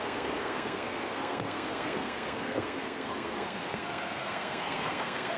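Steady rushing of falling water from a waterfall. A single sharp click comes just under one and a half seconds in.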